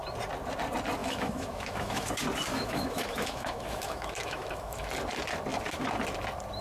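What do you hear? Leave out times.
Knife sawing through a raw rack of marinated spare ribs in its plastic pack, with irregular crackles and clicks of the plastic. A few faint short bird chirps.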